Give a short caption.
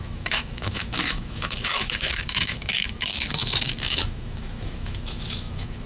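Thick gold foil wrapper being torn and crinkled between fingertips close to a microphone: irregular sharp crackles in bursts with short quiet gaps.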